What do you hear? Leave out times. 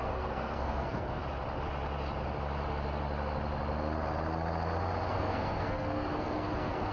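A John Deere tractor's diesel engine running under way, heard from inside the cab. It has an uneven croaking note that the owner blames on worn-out regenerated Denso injectors, made worse after the engine's power was raised.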